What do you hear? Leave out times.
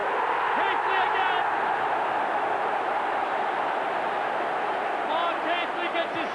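Football stadium crowd roaring and cheering a goal.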